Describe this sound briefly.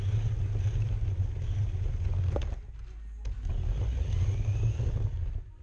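Toy RC car driving over a hard wood floor, its motor and wheel noise picked up through the GoPro mounted on its body as a deep steady rumble.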